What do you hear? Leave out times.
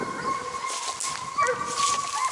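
Russian hounds baying on a hare's trail.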